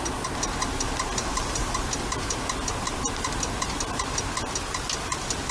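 Car turn-signal indicator ticking faintly and steadily inside the cabin, about three ticks a second.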